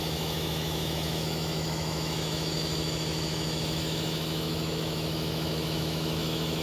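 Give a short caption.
A fishing boat's engine running steadily, an unbroken low hum with a constant drone.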